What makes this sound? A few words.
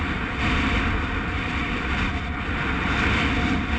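wind noise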